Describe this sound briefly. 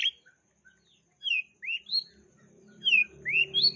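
Long-tailed shrike (cendet) singing.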